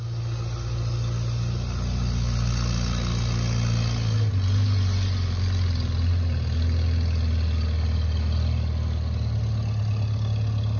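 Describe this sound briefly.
A motor-vehicle engine running steadily close by, heard from inside a pickup truck's cab, its pitch shifting slightly now and then.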